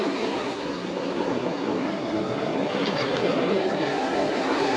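Ocean surf washing onto the beach: a steady rushing noise.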